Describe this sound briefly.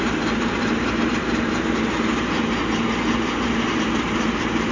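Ruilong rice combine harvester running steadily: a loud, even mechanical noise with a steady hum. Its unloading auger is emptying harvested paddy into a trolley.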